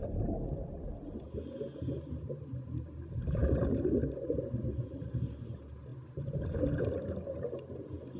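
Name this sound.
diver bubbles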